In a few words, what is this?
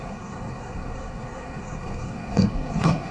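cricket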